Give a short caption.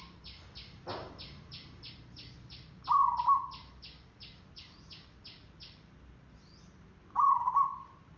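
Zebra dove (merbok) giving territorial challenge coos.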